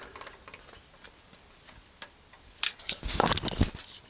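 Clicks, knocks and rattles of hard plastic parts being handled on a pump-action airsoft shotgun: a few light ticks, then a quick cluster of louder clicks and scrapes about three seconds in.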